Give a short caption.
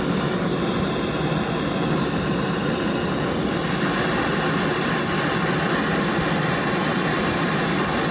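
Handheld propane torch burning with a steady hiss, its flame heating the tip of a steel ultrasonic drill horn to melt silver solder.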